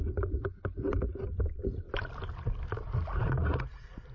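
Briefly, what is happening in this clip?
Seawater splashing and gurgling around a camera held at the surface.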